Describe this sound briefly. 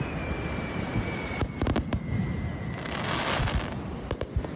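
Fireworks display.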